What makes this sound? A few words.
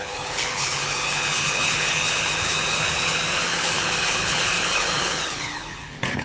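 rotary tool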